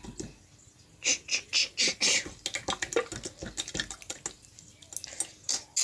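Green slime squeezed and stretched in the hands, making quick wet clicks and pops, a dense run of them about one to two and a half seconds in and two sharp pops near the end.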